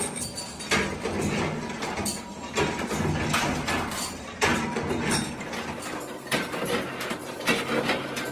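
Workshop machinery running with a steady hum, with repeated clanks and rattles of thin sheet-steel strips being cut and handled.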